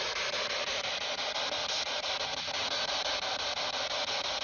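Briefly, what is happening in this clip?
Steady, loud radio static hissing from a handheld radio-sweep ghost box (spirit box), with a fast, even ticking as it scans through stations, while it is listened to for replies.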